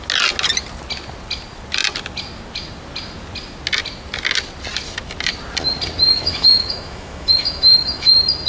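A small bird singing a fast, regular series of short high chirps, starting about five and a half seconds in. Earlier there are a few sharp rustling clicks.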